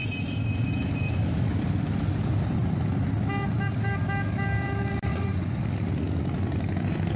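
A group of cruiser motorcycles rumbling as they pull away together, with several horn toots about three and a half seconds in.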